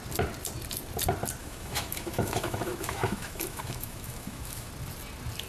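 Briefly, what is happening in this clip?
Bare hands kneading and pressing raw ground turkey mixed with egg in a metal baking pan.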